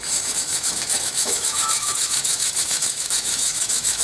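Steel wire brush scrubbing rust and dirt off the pad seats of a rear brake caliper carrier, in quick, even back-and-forth strokes, several a second. It cleans the abutments so the new pads can slide freely.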